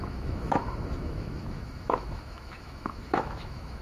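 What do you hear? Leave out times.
Tennis balls struck by rackets in a steady baseline rally on a hard court.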